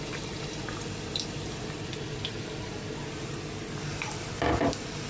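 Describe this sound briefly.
Grated beetroot frying in oil in a frying pan.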